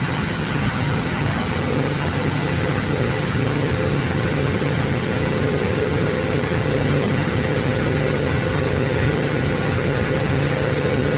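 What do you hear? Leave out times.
Steady drone of a suction pump running, drawing greasy sludge out of a septic tank through a large hose.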